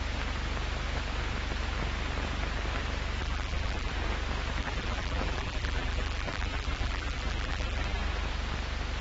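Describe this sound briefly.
Steady hiss and low hum of an old optical film soundtrack, with no other sound standing out.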